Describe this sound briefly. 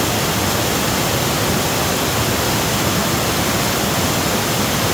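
Waterfall: white water cascading down over boulders, a steady, unbroken rush of water.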